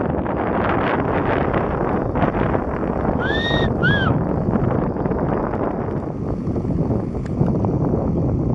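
Strong gusty wind buffeting the microphone, a steady rushing noise. About three and a half seconds in come two short whistles that rise and then fall in pitch.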